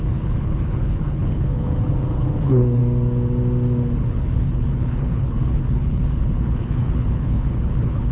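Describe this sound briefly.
Supercharged Audi S4's 3.0 V6, through an AWE exhaust with test pipes, heard from inside the cabin while cruising. The engine drone is steady, and its pitch steps up or down a few times with changes in revs.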